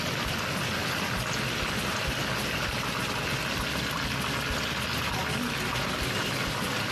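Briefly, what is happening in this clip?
Rockfish frying in a pan of hot oil, sizzling with a steady hiss and small pops.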